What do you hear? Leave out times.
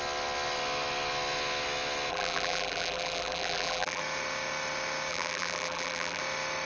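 Bosch BullDog Xtreme 1-inch SDS-plus rotary hammer in hammer-only mode, driving a four-foot length of rebar into the ground through an SDS driver bit.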